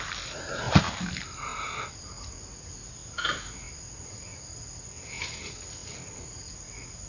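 Insects buzzing steadily in a high, even drone, with one sharp crack about half a second in and a few short high chirps.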